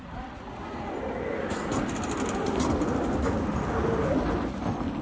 Sound effects > Vehicles
final bus 33
Bus Sound captured on iphone 15 Pro.
finland, bus, hervanta